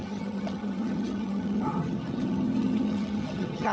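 A motor vehicle's engine running with a steady hum, a deeper rumble joining about halfway through.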